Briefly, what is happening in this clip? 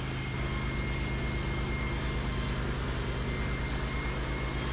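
Wood-Mizer LT15 Wide portable band sawmill running, its engine humming steadily while the band blade saws through an eastern white pine log.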